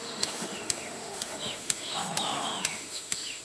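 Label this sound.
water buffalo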